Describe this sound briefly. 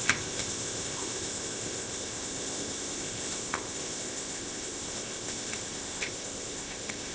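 Steady high-pitched background hiss, with a few faint light clicks and taps from hands working on the frame.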